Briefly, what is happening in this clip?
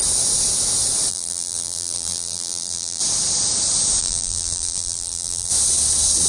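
Steady chorus of insects: a high, even buzz that does not let up.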